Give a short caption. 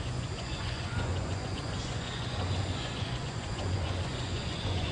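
Forest ambience: insects chirping in a faint, fast, even pulse, over a steady low rumble that swells and fades.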